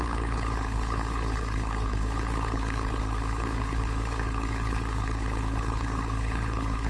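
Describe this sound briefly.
Porsche GT4's 3.8-litre flat-six, fitted with a full Akrapovic exhaust from the headers back, heard close at the twin tailpipes.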